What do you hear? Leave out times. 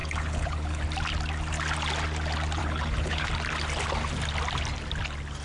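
Sea water lapping and splashing against a kayak hull, with wind on the microphone, over a steady low drone.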